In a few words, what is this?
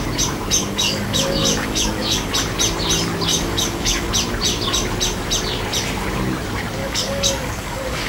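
bird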